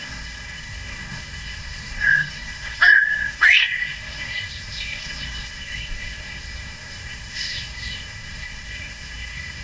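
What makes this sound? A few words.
bobwhite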